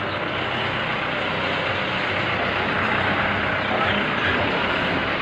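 Steady rain falling, an even rushing noise that holds at one level throughout.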